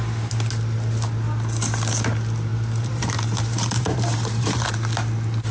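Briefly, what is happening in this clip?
Plastic cling film crinkling in small irregular crackles as it is wrapped over a bowl of yeast starter dough, over a faint steady low hum.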